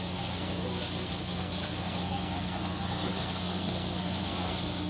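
An engine idling steadily: a constant low hum with a fast, even pulse underneath.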